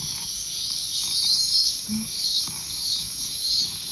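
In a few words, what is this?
insects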